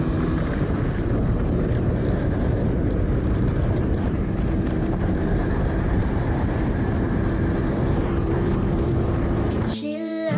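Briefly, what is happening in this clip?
Motorcycle engine accelerating from the rider's seat.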